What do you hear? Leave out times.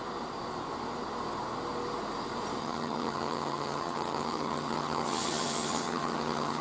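CrossCountry Class 170 Turbostar diesel multiple unit creeping into the platform, its underfloor diesel engines running steadily and growing slowly louder as it draws near.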